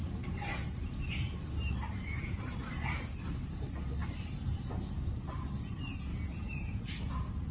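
Chickens clucking now and then, in short scattered calls, over a steady low rumble.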